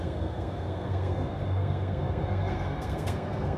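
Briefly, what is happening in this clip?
Vario LF2R.E low-floor tram running on rails: a steady low rumble of wheels on track that grows slowly louder.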